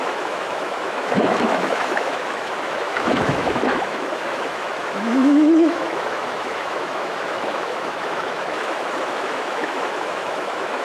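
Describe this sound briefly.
River water rushing steadily over a shallow stony bed.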